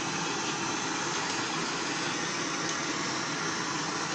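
Steady background hiss of room noise, even and unbroken, with no distinct events.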